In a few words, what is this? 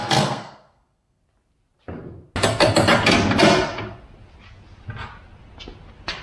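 impact driver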